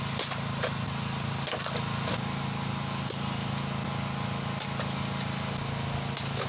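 Sharp snaps and clicks at irregular intervals, about a dozen in all, from knife swings at a plastic water bottle. The first comes as a blade hits the bottle and sprays water off it.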